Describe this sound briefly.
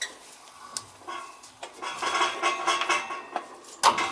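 Sheet-metal vent pipe and draft hood on a gas water heater clinking and scraping as they are pushed together.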